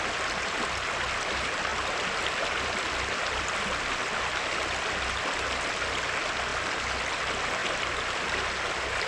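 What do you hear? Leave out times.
Shallow river running over a rocky riffle: a steady hiss of flowing water that never changes.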